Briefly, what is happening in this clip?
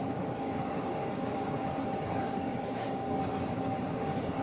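Handheld gas torch burning with a steady hiss as its flame is played over carved pine wood to scorch the surface.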